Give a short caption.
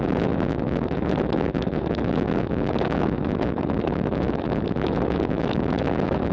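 Road bicycle rattling and drumming over cobblestones at speed: a continuous dense clatter of wheels, frame and camera mount being shaken by the stones.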